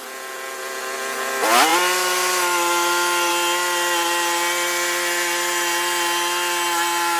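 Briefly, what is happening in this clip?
Portable band sawmill running as its blade cuts pine logs. The engine note drops away and climbs back up several times as the saw is throttled down and brought back up between passes.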